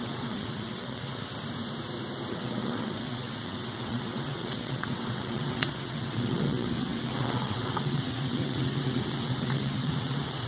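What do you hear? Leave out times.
A yellow jacket's wings buzzing on and off as it struggles trapped in a web, over a steady high-pitched insect chorus.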